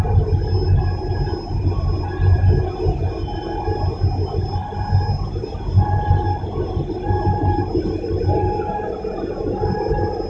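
Low, pulsing engine drone from a large container ship passing close by. A faint short chirp repeats about once a second over it.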